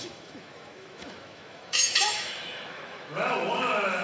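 Boxing ring bell struck about two seconds in, ringing out and fading to mark the end of the round, over low hall background noise. Louder voices come in near the end.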